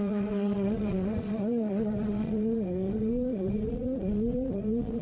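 Two-stroke KTM supermini motocross engine running hard at high revs, heard up close from on the bike, its pitch climbing and then dropping sharply about four times.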